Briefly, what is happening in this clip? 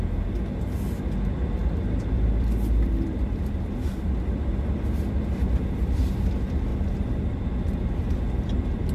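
Car driving slowly along a dirt road, heard from inside the cabin: a steady low rumble of engine and tyres on gravel, with a few faint ticks.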